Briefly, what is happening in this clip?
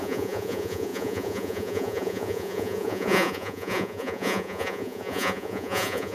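Powered drain snake running, its motor humming steadily as the coiled steel cable spins inside a plastic kitchen sink drain pipe to clear a clog.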